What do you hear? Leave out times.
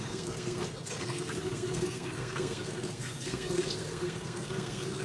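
Water running from a wall-mounted kitchen tap as hands are washed under it, with a steady hum in the flow.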